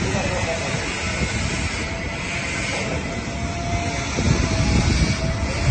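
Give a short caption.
Outdoor building-site ambience: a steady rushing noise with low rumble, and faint, indistinct voices now and then.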